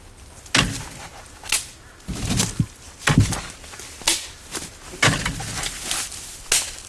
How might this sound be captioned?
Snapping small twigs gathering wood
sticks, cracking, wooden, crunch, wood, branches, crack